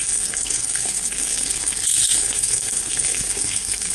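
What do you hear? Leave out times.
Sardines in sauce simmering and sizzling in a frying pan: a steady hiss with scattered pops and crackles.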